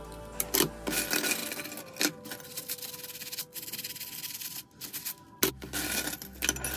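Stiff plastic nail brush scrubbing metal nail clippers and implements over a soapy sink: rapid scratchy rubbing in spells with short pauses, with a few light knocks of the metal tools.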